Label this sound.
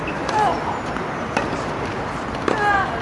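tennis ball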